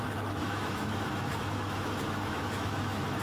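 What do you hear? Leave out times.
Miele Professional PT 7186 XL commercial tumble dryer running steadily in its heated drying phase, with the drum motor and heating blower humming as a load of rags tumbles in the drum. A few faint light clicks come through the hum.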